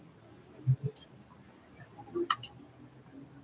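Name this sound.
computer mouse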